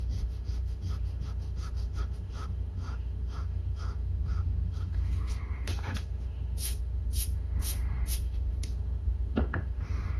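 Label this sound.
eraser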